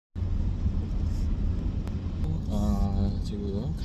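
Steady low rumble of road and wind noise from a car on the move, starting just after a brief silence. A voice comes in near the end.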